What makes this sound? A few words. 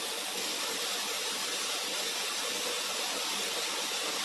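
hair styler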